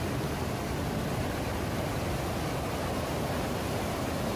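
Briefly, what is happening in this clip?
Waterfall rushing steadily, an even roar of falling water with no breaks.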